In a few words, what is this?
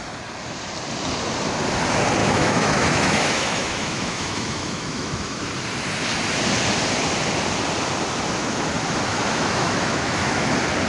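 ocean waves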